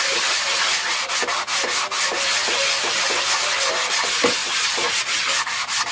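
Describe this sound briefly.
Hand-sanding bare wood: a sanding block rubbed back and forth in quick strokes along a paint-stripped wooden cabinet frame.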